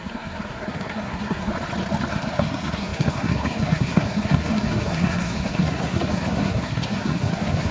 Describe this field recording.
stream running under farm, SDRLP project funded by The Heritage Lottery Fund